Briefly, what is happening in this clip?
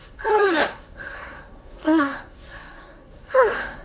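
A young girl's voice panting and gasping.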